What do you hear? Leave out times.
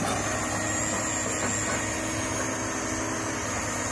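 Komatsu hydraulic excavator's diesel engine running steadily while working through brush, with scattered sharp cracks and knocks now and then and a high, wavering whine above the engine.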